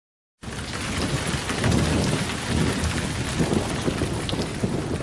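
Rumbling, crackling microphone noise on a head-mounted action camera. It starts abruptly about half a second in and cuts off just as abruptly about five seconds later, with dead silence on either side.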